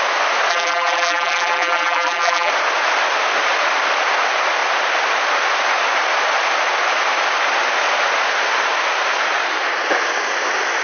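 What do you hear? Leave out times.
Steady, unbroken rushing noise of heavy rain and floodwater.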